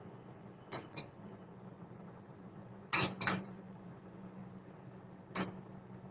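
A steel spoon clinking against a glass bowl while sugar syrup is scooped out: two quick clinks about half a second in, a louder pair a little past halfway, and a single clink near the end.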